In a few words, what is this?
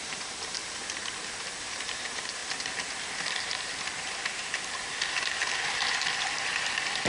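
model train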